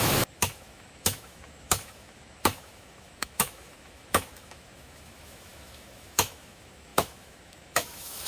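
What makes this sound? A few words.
waterfall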